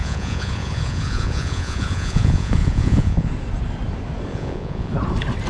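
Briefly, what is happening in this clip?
Wind rumbling on the microphone.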